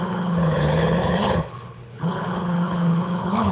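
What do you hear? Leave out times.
Dog play-growling during a tug-of-war over a toy.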